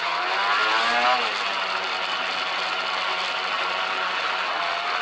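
Snowmobile engine running under way, revving up about half a second in and dropping back, over a steady hiss.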